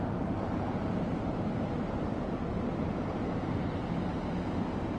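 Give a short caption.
Steady low rumble of idling engines around a berthed car ferry.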